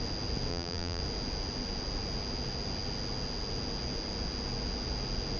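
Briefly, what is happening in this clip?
Steady background hiss of the recording with a constant high-pitched whine and a faint low hum; no other sound.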